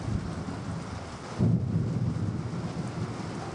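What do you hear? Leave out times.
Thunderstorm.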